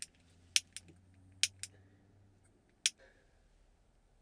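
A series of short, sharp clicks and taps, about seven in the first three seconds, from small hard objects being handled in the hands, followed by a soft brief scrape.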